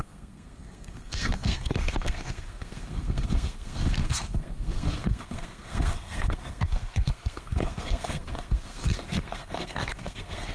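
Handling noise from a small camera being held and repositioned by hand: irregular knocks, clicks and rubbing of fingers on the camera.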